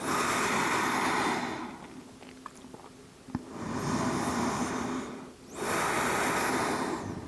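A woman's slow, deep breaths in child's pose: three long breath sounds of about two seconds each with pauses between them. A faint click sounds about halfway through.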